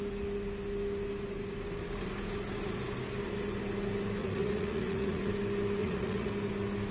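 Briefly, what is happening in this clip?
Nissan Diesel truck engine running with its PTO engaged, driving the hydraulic pump of the MacGregor lifter gear while the outrigger legs extend: a steady hum.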